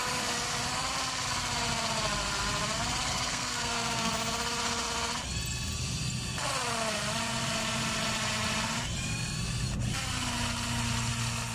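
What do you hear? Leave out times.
Fujima 12 V cordless hammer drill in hammer mode boring into a concrete floor with a masonry bit.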